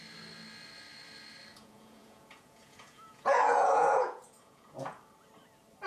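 A dog barking once loudly, about three seconds in, followed by two shorter, quieter sounds. Before it a faint steady tone fades out.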